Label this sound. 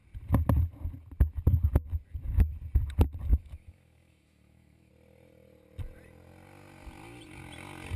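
dirt bike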